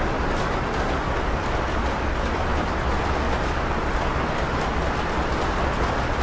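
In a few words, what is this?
rain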